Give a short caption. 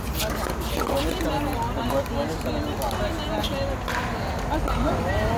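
Pickleball paddles striking the hard plastic ball, with ball bounces on the court: sharp pops at irregular intervals from several courts at once, over the voices of players and onlookers.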